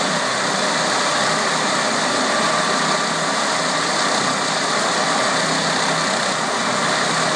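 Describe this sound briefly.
Air ambulance helicopter's turbine engines winding up.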